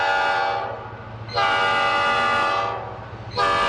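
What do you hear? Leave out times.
EMD SD40-2 diesel locomotive's air horn sounding the grade-crossing signal.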